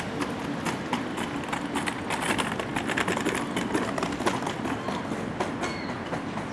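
A Kawasaki-built R68A subway train rolls into the station and slows to a stop, its wheels clacking rapidly over the rail joints. A couple of faint brief squeals come near the end.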